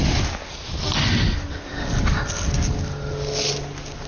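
Footsteps of a person walking over rough ground, with wind rumbling on the microphone. A faint steady hum comes in about three seconds in.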